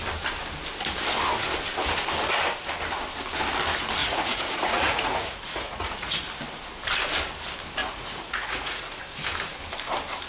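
A litter of American Staffordshire terrier puppies scrabbling and jostling, their claws and paws making irregular scratches and taps.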